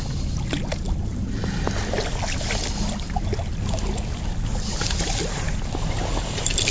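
Steady low rumble of shoreline ambience on the microphone, with a few faint clicks.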